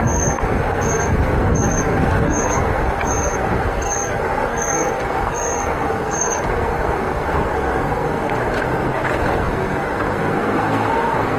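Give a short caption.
Road traffic noise around a bicycle in city streets.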